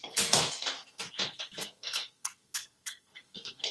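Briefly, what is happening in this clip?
An irregular run of sharp clicks, taps and scrapes from an African grey parrot moving about on a brass shower-door frame.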